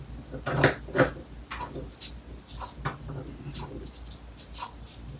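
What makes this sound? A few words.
ribbon handling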